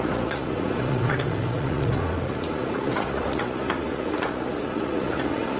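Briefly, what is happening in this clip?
Forging press running with a steady mechanical rumble as its die squeezes a glowing Damascus steel billet.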